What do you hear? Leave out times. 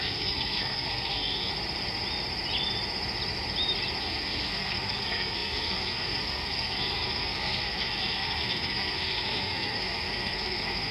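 Outdoor wildlife ambience.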